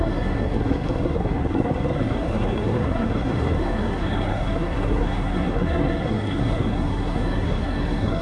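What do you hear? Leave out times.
Airbus H125 (AS350 B3) helicopter heard from inside the cockpit: steady rotor and turbine noise with several steady high whining tones.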